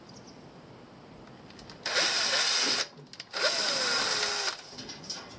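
Cordless drill-driver spinning a self-drilling screw through the thin sheet-steel window-sill flashing to bore the screw holes, in two bursts of about a second each. In the second burst the motor's pitch slides down.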